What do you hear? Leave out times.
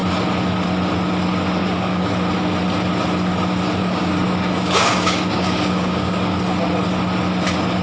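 Steady mechanical hum of kitchen machinery with a constant low drone, with a few scattered clicks and clinks.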